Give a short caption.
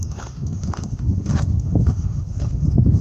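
Wind buffeting the microphone of a handheld phone, rising and falling in gusts, with scattered clicks of footsteps and handling as the holder walks.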